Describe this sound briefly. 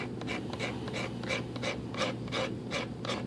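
Hobby knife blade scoring the fiberglass composite skin of a glider wing.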